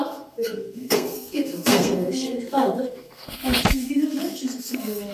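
Sheet-metal stovepipe sections clanking and knocking as they are handled and fitted together, with a louder knock about three and a half seconds in.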